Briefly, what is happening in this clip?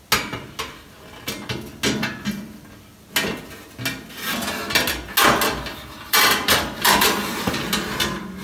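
Metal wire rack and baking tray being handled and slid into an oven: a string of sharp clanks and knocks.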